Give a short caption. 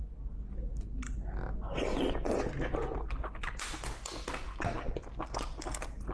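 Brown eggshells on boiled eggs being cracked and picked off by hand: a close, dense run of small sharp crackles as the shell pieces break and peel away.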